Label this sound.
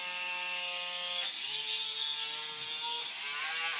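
robot arm motor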